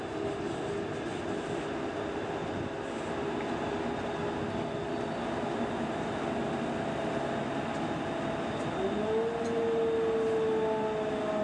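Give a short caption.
The 1933 electric locomotive T8 of the La Mure railway running slowly on the track, with a steady whine over the rumble, growing louder as it comes closer.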